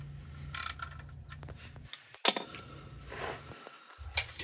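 Scattered metallic clicks and clinks of a combination wrench working the oil drain plug on the oil pan, with one sharp clack about two and a half seconds in.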